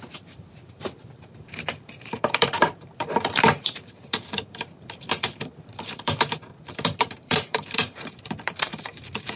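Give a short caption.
Plastic CD jewel cases being handled: irregular sharp clicks and clacks as cases are opened and the disc and cards are taken out.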